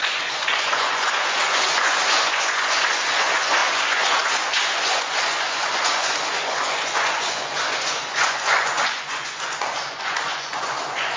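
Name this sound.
audience applause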